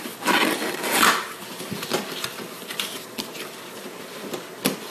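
Cardboard router box being handled and opened: a brushing, sliding rustle, one sharp click about a second in, then a few light taps and scrapes.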